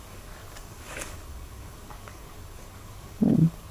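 Buttermilk pouring faintly from a plastic pouch into a bowl of semolina, with a brief, louder low sound near the end as the pouch empties.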